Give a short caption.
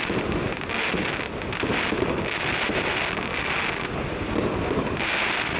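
Silver Lion to Happy Stars consumer firework burning.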